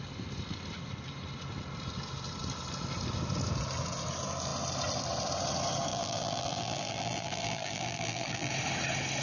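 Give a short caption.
John Deere tractor's diesel engine running under load as it pulls a Samson PG II slurry tanker with a soil-working bar through stubble, with the hiss and clatter of the bar in the ground.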